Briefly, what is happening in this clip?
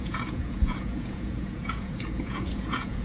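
A person chewing a mouthful of strawberry yogurt with crunchy Trix cereal pieces: a run of small crunching clicks.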